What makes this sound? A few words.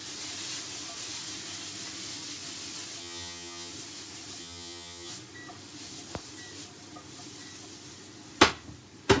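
frying pan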